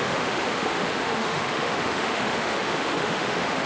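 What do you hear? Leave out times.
Swift stream after rain rushing over granite boulders in small whitewater cascades: a steady, loud rush of water that does not change.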